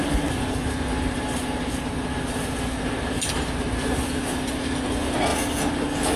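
Steady mechanical drone with a constant low hum tone, with a few faint clicks scattered through it.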